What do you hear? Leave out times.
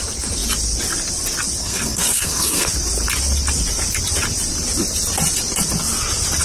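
Close-up eating sounds: chewing, lip smacks, and fingers mixing rice and curry against steel plates, heard as scattered short clicks and smacks. Under them runs a steady high-pitched insect chorus.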